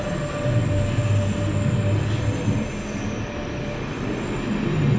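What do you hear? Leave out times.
A train running past on the track.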